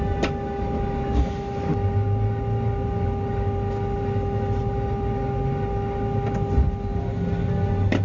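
Bus interior with the bus idling while stopped: a steady low rumble and a constant hum, with two sharp clicks, one about half a second in and one near the end.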